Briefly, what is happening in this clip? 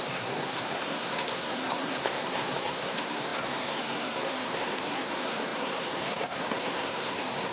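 Cocker spaniel grooming herself: faint, irregular wet licking and nibbling clicks at her coat, over a low steady hum.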